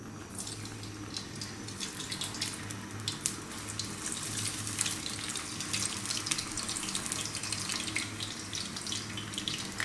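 Raw potato strips frying in shallow hot oil in a pan: a steady sizzle full of small crackles and pops, with a steady low electric hum underneath.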